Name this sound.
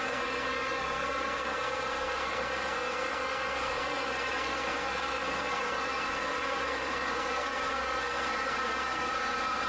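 tractor engine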